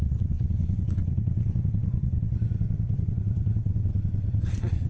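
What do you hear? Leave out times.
Side-by-side UTV engine running at low speed with a steady low drone while crawling over rocky ledges.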